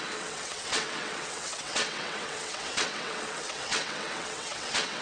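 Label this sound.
forging hammer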